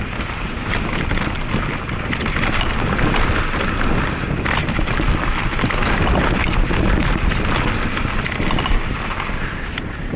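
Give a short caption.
Wind buffeting an action camera's microphone on a fast mountain-bike descent, a dense rumbling rush, with many quick clicks and knocks as the Specialized Kenevo rattles over the rough dirt trail.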